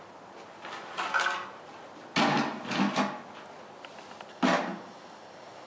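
A few separate knocks and thumps from a rider stepping up onto a mounting block to mount a saddled horse. The loudest, sudden one comes about two and a half seconds in, and another about two seconds later.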